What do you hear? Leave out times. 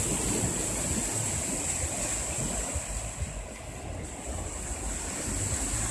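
Small sea waves washing onto a sandy beach, with wind buffeting the microphone in a low rumble and a steady high hiss.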